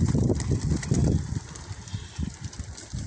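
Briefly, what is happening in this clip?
A flock of racing pigeons flapping their wings as they take off from the opened crates of a transport truck, in irregular rumbling bursts.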